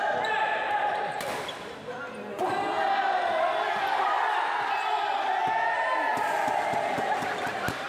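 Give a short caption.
Badminton rally: sharp racket hits on a shuttlecock, heard through the echo of a large hall.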